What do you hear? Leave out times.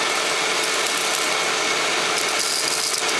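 Hoover WindTunnel self-propelled bagless upright vacuum (model U6630) running steadily: a constant motor hum and whine over the rush of airflow.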